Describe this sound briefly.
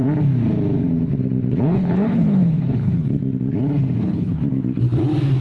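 Benelli TNT 600i's inline-four engine idling through its stock-looking exhaust, blipped several times: each rev rises and drops back to idle.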